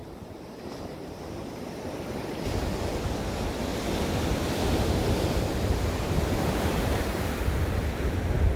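Sea waves breaking and washing up a pebble beach, building in loudness. From about two and a half seconds in, wind buffets the microphone with a low rumble that cuts off suddenly near the end.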